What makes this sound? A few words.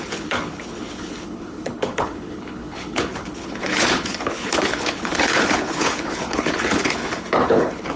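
deep fryer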